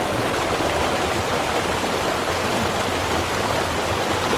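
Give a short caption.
Shallow rocky river flowing, a steady rushing of water.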